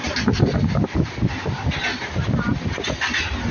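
A freight train of goods wagons rolling past close by: a steady, irregular rumble of steel wheels running over the rails. People's voices are heard over it.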